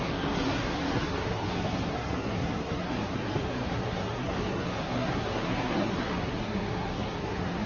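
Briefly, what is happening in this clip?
Rough sea surf breaking and washing over a rocky shore: a steady, unbroken rush of waves.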